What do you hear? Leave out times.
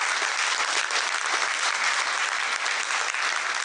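An audience applauding: many people clapping steadily together.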